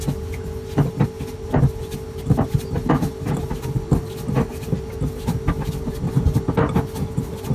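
A hand kneading a stiff halva dough of tahini, cocoa, powdered milk and icing sugar in a glass bowl: irregular soft knocks and clicks as the hand and dough strike the glass, the loudest near the end, over a faint steady hum.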